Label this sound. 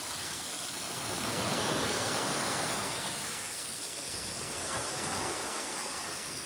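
lake waves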